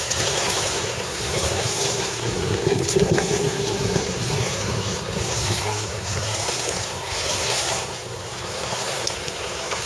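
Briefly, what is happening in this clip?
Small, gentle waves lapping and washing over a shell-gravel shoreline, a steady rushing wash with scattered small splashes.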